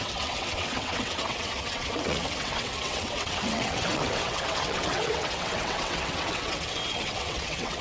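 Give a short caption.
Pool water trickling and sloshing as a hippo slides off the ledge into its pool and swims.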